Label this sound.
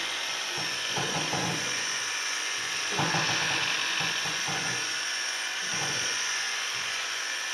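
hair clipper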